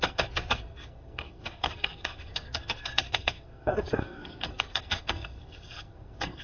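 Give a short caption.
Small paintbrush dabbing and scrubbing paint on a cardboard palette.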